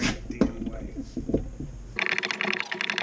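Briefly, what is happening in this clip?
Pipe wrenches clinking and knocking against threaded galvanized steel gas pipe and fittings as they are turned in a cramped spot, with low voices.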